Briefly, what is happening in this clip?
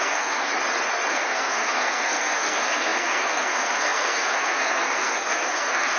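Heavy rain falling steadily on foliage: a dense, unbroken hiss that keeps the same level throughout.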